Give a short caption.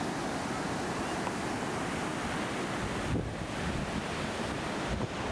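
Pacific Ocean surf breaking and washing up the beach in a steady rush.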